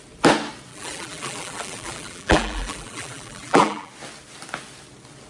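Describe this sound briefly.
Plastic air-pillow packing cushions squeezed by hand and bursting one after another.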